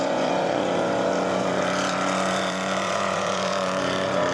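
Formula Offroad buggy's engine held at high revs, nearly steady in pitch, as the buggy climbs a steep loose sand slope. The pitch sags slightly and picks up again near the end.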